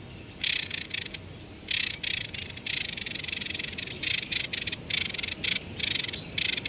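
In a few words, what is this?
insects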